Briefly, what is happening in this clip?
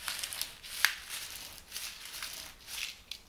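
Black cloth pressed and rubbed by hand into a tray of granular cat litter: a dry crunching and rustling of the granules.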